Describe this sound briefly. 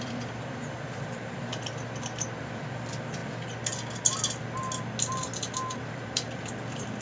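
Light metallic clicks and clinks of small spring washers being slid off the studs of a VW air-cooled engine case and handled.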